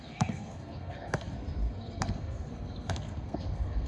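A basketball being dribbled on a hard court, five sharp bounces a little under a second apart.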